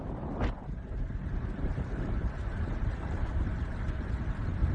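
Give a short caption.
Wind rushing over the microphone of a phone held by a cyclist riding a road bike at speed: a loud, steady rushing noise.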